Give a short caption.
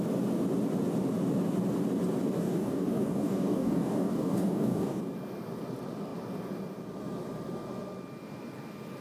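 Jet airliner cabin noise in flight.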